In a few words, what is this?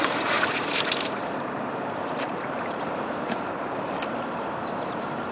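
splash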